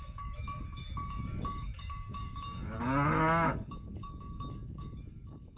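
A cow moos once, a long call about three seconds in. Irregular clinking of cowbells and a steady low rumble run underneath.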